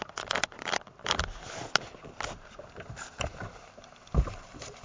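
Irregular clicks, knocks and rustling close to the microphone as a person moves about the deck of a boat next to the camera, with a heavier thump about four seconds in.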